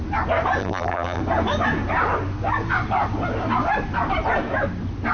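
Sheltie puppies yipping and barking in play as they tussle over a stick, a rapid string of short, high yips.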